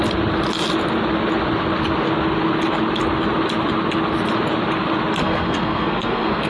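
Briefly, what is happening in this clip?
Close-miked eating: chewing and fingers mixing rice on a steel plate, with small scattered clicks, over a steady background hiss.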